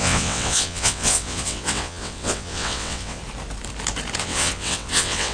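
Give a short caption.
Dry leaves crinkling and crackling as gloved fingers handle and crush them right at the microphone: a faint, irregular stream of small dry crackles.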